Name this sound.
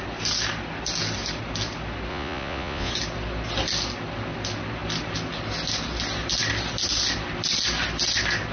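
spray paint can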